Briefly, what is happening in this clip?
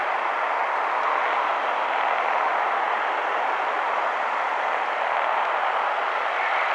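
Steady drone of a Diamond single-engine light aircraft's piston engine at take-off power, heard from a distance as it takes off and climbs away.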